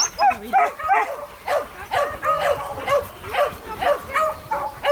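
Dog barking in a quick, even run of short yips, about three a second, loudest around the first second, while the dogs play together.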